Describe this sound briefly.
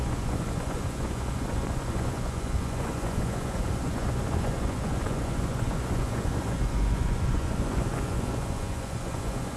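Radio-controlled plane's motor and propeller heard from on board in flight: a steady whine of several tones over wind rush on the microphone.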